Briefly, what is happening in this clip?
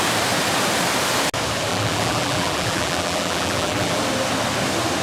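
Steady, loud rushing of water.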